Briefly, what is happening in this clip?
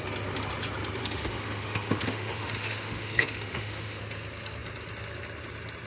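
Yamaha 115 outboard motor running under throttle to power the boat onto its trailer.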